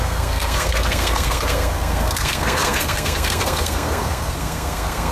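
A quick, irregular run of light clicks and rattles lasting about three seconds, over a low steady rumble.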